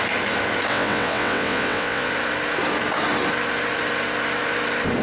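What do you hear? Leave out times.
A film box and its paper wrapping handled, giving a few sharp clicks and crinkles.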